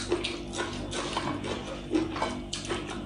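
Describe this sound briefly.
Person chewing a mouthful of rice noodles and seafood: faint, irregular wet mouth clicks and smacks.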